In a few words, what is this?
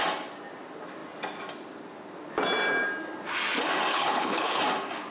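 impact wrench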